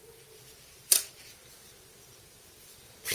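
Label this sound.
knife handling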